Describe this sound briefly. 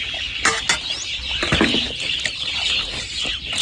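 Steady high chirping of birds, chickens among them, with scattered light clicks of a spoon and fingers against a metal tray.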